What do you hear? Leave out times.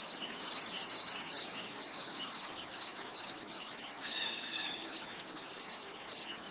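Insects chirping.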